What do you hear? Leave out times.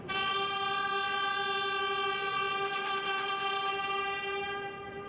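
Brass fanfare with trumpets sounding long held notes.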